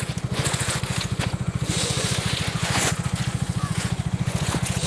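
Plastic Amazon mailer bag being crinkled and handled, loudest about two to three seconds in, over a steady low pulsing hum.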